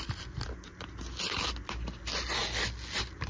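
Cardboard backing of a blister pack being torn and peeled off its plastic blister by hand: scattered small clicks and crackles, with two longer tearing spells about one and a half and two and a half seconds in.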